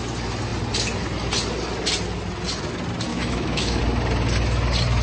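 Steady low electric motor hum, growing louder toward the end, with a few short sharp clicks or hisses over it.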